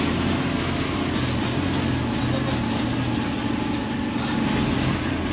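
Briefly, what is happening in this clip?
MSRTC bus's diesel engine running steadily under way, with road noise and frequent small rattles of the bus body, heard from inside the cabin.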